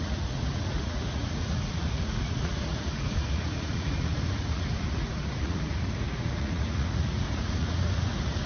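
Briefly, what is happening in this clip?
Steady rush of water from a plaza fountain spilling over its rim into a lower basin, with a low rumble beneath.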